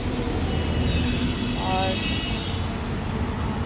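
Steady low outdoor background rumble, with a faint high-pitched sound over part of it and a brief pitched call about two seconds in.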